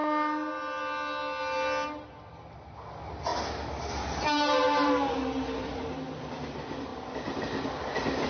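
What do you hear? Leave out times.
A WDG4D diesel locomotive's horn sounds one long blast.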